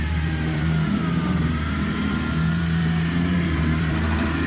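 Steady, loud machine drone: a low motor hum with a fainter, wavering higher whine above it.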